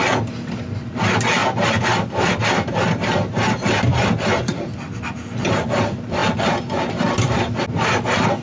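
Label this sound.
exercise machine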